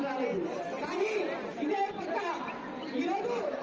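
Men's voices talking over one another, with crowd chatter.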